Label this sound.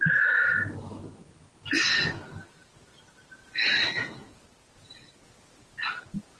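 breathing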